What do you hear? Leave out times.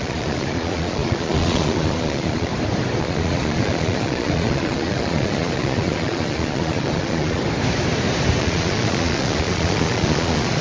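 Pacific surf breaking and washing over shore rocks, a steady rush of waves.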